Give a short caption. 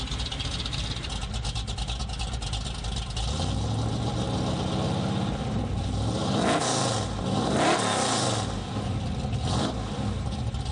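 The 440 big-block V8 of a 1978 Dodge Power Wagon W200 idles steadily through a new 3-inch exhaust with Dynomax Ultra-Flo welded mufflers, which give a near open-exhaust tone.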